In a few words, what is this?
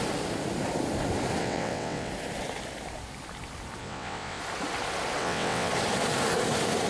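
ocean waves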